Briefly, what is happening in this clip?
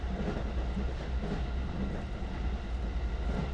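The inside of a JR Joban Line commuter train car running at speed: a steady low rumble of wheels on rail, with scattered clicks as the wheels cross rail joints.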